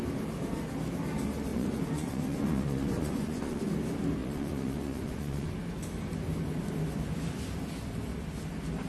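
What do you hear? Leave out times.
Coloured pencil rubbing on paper while shading in a drawing, over a steady low background hum.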